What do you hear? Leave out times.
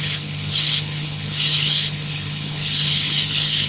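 A vertical belt grinder runs with a steady motor hum while a wooden hatchet handle is sanded against its belt. The gritty sanding hiss swells and fades with each pass of the wood.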